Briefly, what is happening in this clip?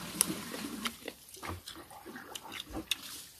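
A person bites into and chews a crisp slice of sour star fruit, making a run of sharp crunchy clicks, over a faint low hum.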